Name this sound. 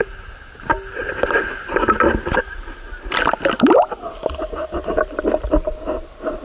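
water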